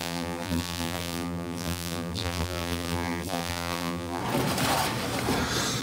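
Paper towel rubbing and scraping across a gas stovetop in irregular strokes, wiping up caked-on debris, with a few light ticks along the way.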